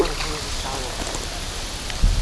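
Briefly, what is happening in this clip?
Footsteps over dry ground and grass.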